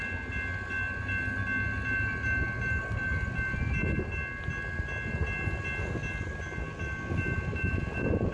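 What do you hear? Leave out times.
Railroad grade-crossing bell ringing steadily while the signals flash.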